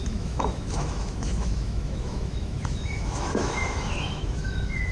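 Two sharp clicks about three seconds apart from a handheld iPhone 8 being turned and handled, over a steady faint background with a few short, high bird chirps in the second half.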